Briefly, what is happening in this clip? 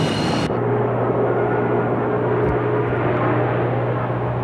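Tupolev Tu-142 maritime patrol aircraft's four turboprop engines running loud.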